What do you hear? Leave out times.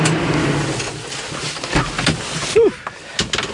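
Kubota LX2610 compact tractor's three-cylinder diesel engine running steadily.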